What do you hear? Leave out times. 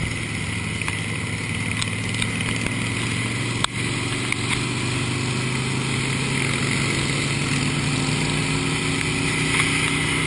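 Harley-Davidson V-twin motorcycle engine running at cruising speed, with wind noise on the mic.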